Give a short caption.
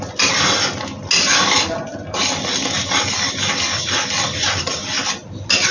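Metal spatula stirring thick chana dal in a kadhai, scraping against the pan in repeated rasping strokes.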